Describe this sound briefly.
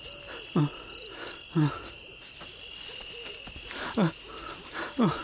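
Owl hoots in a night-forest ambience.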